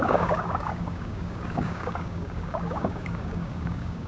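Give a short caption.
Kayak being paddled: the paddle dips and drips.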